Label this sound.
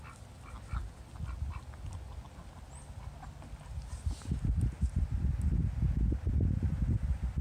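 duck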